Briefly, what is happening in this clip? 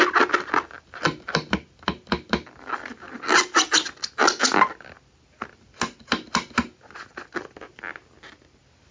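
Filled rubber balloon squeaking and rubbing under fingers as it is squeezed.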